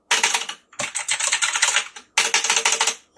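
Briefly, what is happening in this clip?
Rapid typing on a Redgear Shadow Blade MK853 mechanical keyboard.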